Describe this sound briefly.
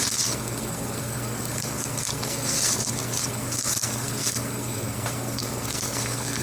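Fingertips brushing and tapping the petals of a bouquet of carnations and roses: faint, soft rustling and crinkling in scattered brief touches.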